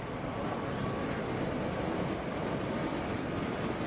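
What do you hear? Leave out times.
Heritage tram running along street track, heard from on board: a steady rumble of steel wheels on the rails.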